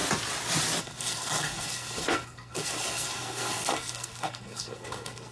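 Plastic bags crinkling and a styrofoam packing insert rubbing and knocking as they are pulled out of a cardboard box, with scattered sharp clicks; the loudest click comes about two seconds in.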